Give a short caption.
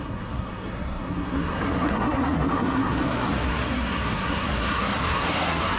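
A car driving past on the street.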